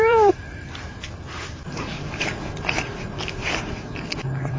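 A domestic cat meows once, close to the microphone, the call falling in pitch as it ends. Then soft scattered rustling of grass and fur brushing the cat-worn camera follows, with a low steady hum coming in about halfway through.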